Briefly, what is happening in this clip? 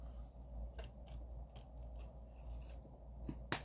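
Scissors snipping.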